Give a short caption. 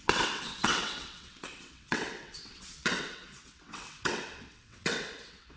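A pickleball rally: hard paddles striking a plastic pickleball, with the ball bouncing on the court.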